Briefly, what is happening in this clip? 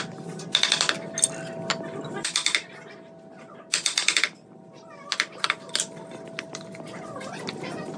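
Wood chisel being driven into a joint in a wooden chair frame, struck in quick bursts of sharp taps, several close together in each burst.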